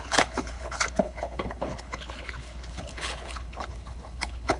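Hands rummaging in a cardboard box, with plastic packaging crinkling and rustling and scattered light clicks and taps, over a steady low hum.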